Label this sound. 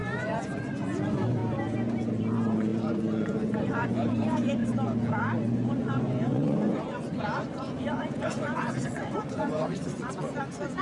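car engine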